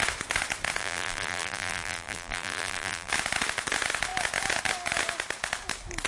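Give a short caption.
Fireworks crackling: a dense, continuous run of rapid small pops and bangs that goes on without a break.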